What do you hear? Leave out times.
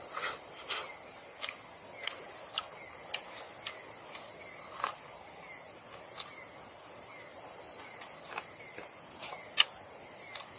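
A chorus of night insects trilling steadily at several high pitches. Faint scattered clicks and taps from handling food on leaves break through.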